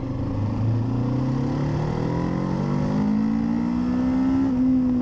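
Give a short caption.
Kawasaki Z650's parallel-twin engine at riding speed, its note repeatedly falling as the bike slows for bends and rising again under acceleration, with brief pitch breaks at gear changes. Steady wind rush over the bike-mounted microphone runs underneath.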